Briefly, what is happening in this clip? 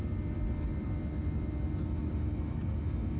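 Steady cabin noise inside a Boeing 737-700 in flight or on its takeoff run: a continuous low rumble of its CFM56-7B jet engines and airflow, with several steady engine tones held over it.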